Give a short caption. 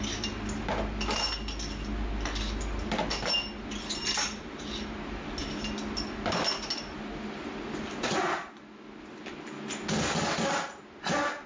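Engine teardown on a 283 small-block Chevy: a cordless impact driver fitted with a 3/8 adapter runs in short bursts, loosening fasteners on the cylinder heads, with metal clinks and clatter as parts are pulled off and set down.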